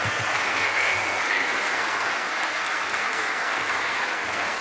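A large audience clapping steadily, welcoming a speaker to the stage.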